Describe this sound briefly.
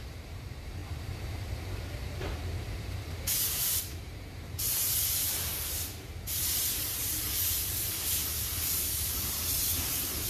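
Gravity-feed spray gun hissing in passes as primer filler goes onto the car's panel in a light first coat.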